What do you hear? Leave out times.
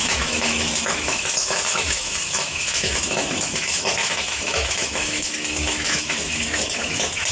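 Vegetable oil heating in a pan on a gas burner, sizzling steadily with fine irregular crackles as it comes up to temperature for frying.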